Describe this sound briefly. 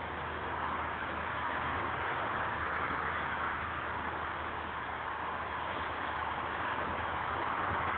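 Steady background hiss with a low hum beneath it, no distinct events.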